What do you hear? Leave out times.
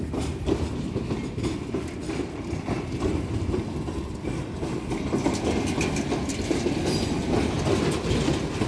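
Loaded freight wagons rolling past, their wheels clicking steadily over the rail joints with a dense low rumble and an occasional brief high squeal.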